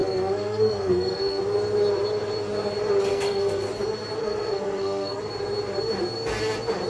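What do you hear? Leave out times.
Upright bagless vacuum cleaner running with a steady high whine, its motor pitch wavering and dipping as it is pushed over rugs.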